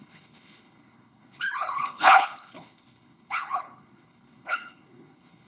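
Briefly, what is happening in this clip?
Dogs barking and yipping as they play-wrestle, in short scattered bursts.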